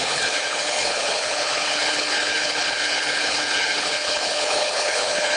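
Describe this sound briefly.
Three-spindle CNC wood router carving a wood panel: the spindle runs with a steady whine over the hiss of the bit cutting the board.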